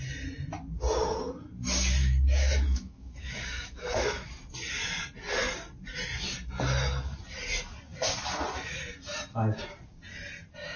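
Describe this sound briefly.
A man breathing hard and fast through the mouth.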